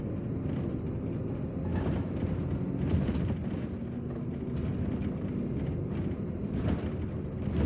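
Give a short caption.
Inside a MAZ-103 low-floor diesel city bus on the move: the engine and road noise run steadily, the engine's pitch shifting a little, with irregular knocks and clatters from the body throughout.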